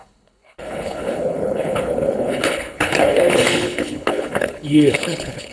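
Skateboard wheels rolling on concrete, starting about a second in, with a few sharp clacks of the board popping and landing.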